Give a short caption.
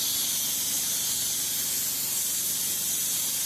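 Steady, loud hiss of the spray equipment used to apply the roof coating, with a faint low hum beneath it.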